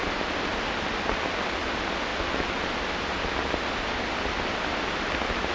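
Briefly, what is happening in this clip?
Steady low hiss with nothing else in it: the background noise of an old film soundtrack.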